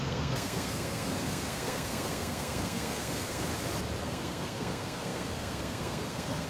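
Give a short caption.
Waterfall pouring into a rock pool.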